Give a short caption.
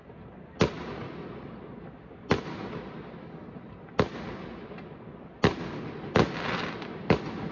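Aerial fireworks display.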